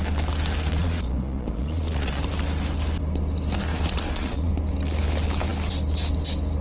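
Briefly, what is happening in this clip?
Soft reformed dyed gym chalk being crushed and crumbled between fingers.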